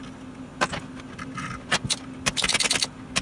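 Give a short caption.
Small metal tools handling wires and parts inside an opened wah pedal while soldering: irregular light clicks, taps and short rattles, over a faint steady hum.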